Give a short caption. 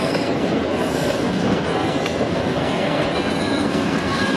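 Amtrak Cascades Talgo passenger train passing at speed, its wheels rolling and clattering on the rails.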